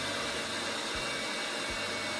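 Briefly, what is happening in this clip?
Electric stand mixer running steadily, its beaters whirring through chocolate cake batter in a glass bowl.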